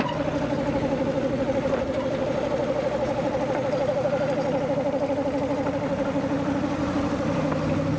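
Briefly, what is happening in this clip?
A steady engine-like running sound that holds one pitch throughout, with a few faint clicks.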